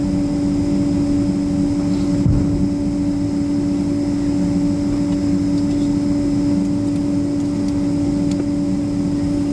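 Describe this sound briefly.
Steady cabin drone inside a Boeing 767-300ER on the ground after landing: a constant low hum with a higher overtone.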